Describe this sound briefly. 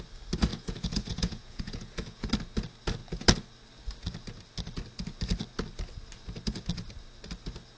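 Irregular clicking and tapping of a computer keyboard close to the microphone, with occasional duller knocks.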